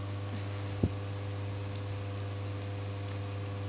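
A steady low hum with even hiss, and one short knock about a second in.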